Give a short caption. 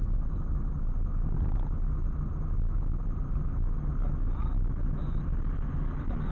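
Road and engine noise of a car driving at highway speed, recorded by a dashcam inside the car: a heavy, steady low rumble with a thin, steady high tone over it.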